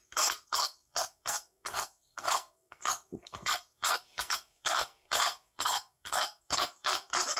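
Hand file working the edges of a small hand-held piece of aluminum, in quick short strokes about three a second, knocking down sharp corners and deburring.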